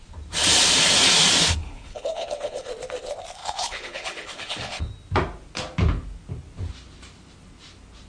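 Kitchen sounds: a loud hissing rush about half a second in, then water pouring into a container, its pitch rising slowly as it fills, then several knocks, as of a bottle and glass being set down, between about five and seven seconds.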